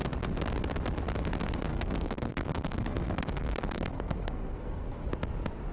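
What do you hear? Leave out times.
TVS Apache RR310 motorcycle riding at highway speed: steady engine and road noise under heavy wind buffeting that crackles on the action camera's microphone.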